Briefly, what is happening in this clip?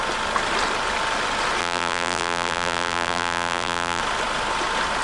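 Steady hiss with a faint, constant whine: the camcorder's own running noise over an otherwise quiet scene.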